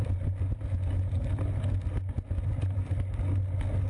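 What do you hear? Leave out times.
Loud, steady low rumble of wind and road vibration picked up by a seat-post-mounted GoPro Hero 2 in its housing as the bicycle rides along wet pavement.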